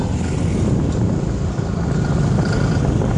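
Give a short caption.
Steady low rumble of road and engine noise from a moving vehicle, with wind buffeting the microphone.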